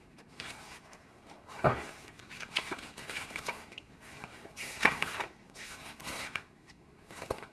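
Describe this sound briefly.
Paper rustling and soft handling knocks as pages and items are moved about on a tabletop close to the microphone, in short irregular spells.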